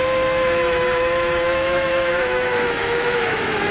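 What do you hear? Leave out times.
Brushless motors and propellers of an FPV quadcopter, picked up by its onboard camera.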